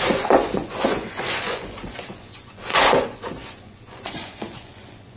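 Soft yeast dough being kneaded by hand in a plastic bowl: squishing and rustling with scattered knocks, the loudest about three seconds in.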